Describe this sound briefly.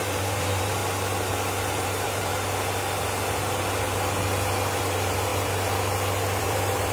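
Wood-Mizer Super Hydraulic portable band sawmill running steadily, its engine humming as the saw head travels back and forth slicing a squared log into boards.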